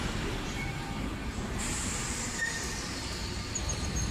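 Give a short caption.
Metro train running along the station platform: a steady low rumble of wheels and running gear.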